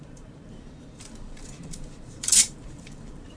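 Trading cards in hard plastic holders being handled: a few small clicks and one short, sharp scrape about three quarters of the way through.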